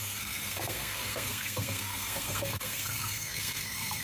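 Water sloshing as a hand lifts salted eggs out of a plastic container of water in a sink to wash them, with a few faint knocks of egg against egg or container.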